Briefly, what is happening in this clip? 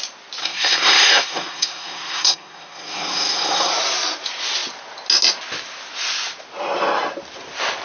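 Paper being worked by hand: sheets rubbed, creased and slid, in long scraping strokes. A steel ruler clicks now and then as it is set down on the bench.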